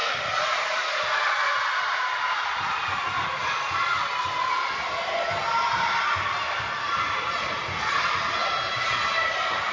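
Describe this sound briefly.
Many children shouting and cheering at once, a steady, unbroken din of voices in a gym hall.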